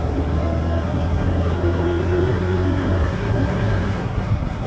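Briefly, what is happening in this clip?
Motorcycle engine running under way.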